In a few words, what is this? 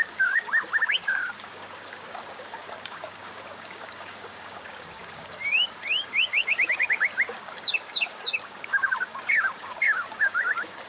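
songbird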